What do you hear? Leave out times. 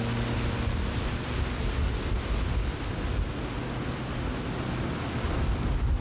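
Wind buffeting the microphone over a rushing of water, gusty with a heavy low rumble.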